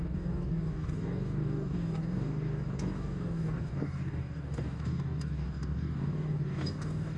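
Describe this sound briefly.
Polaris RZR Turbo side-by-side's engine running at low speed on a rocky trail, its pitch rising and falling with the throttle, heard from the cab. Scattered clicks and rattles of the machine over rock sit on top.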